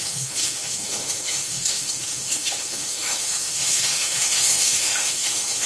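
Hot mustard oil with cumin seeds sizzling in a kadhai as ginger-garlic paste is added and stirred with a metal spatula: a steady hiss with scattered crackles and one sharp click about two seconds in.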